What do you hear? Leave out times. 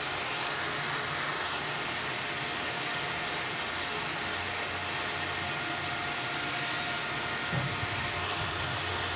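Electric water pump running steadily: an even motor whirr with a faint steady whine. It runs very smooth on its newly replaced bearing.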